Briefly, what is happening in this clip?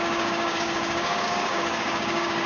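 Lobster boat's engine running steadily, a constant droning hum with a whine that holds the same pitch throughout.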